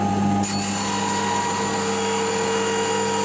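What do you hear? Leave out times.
A drill press motor starts up and runs steadily with a whine.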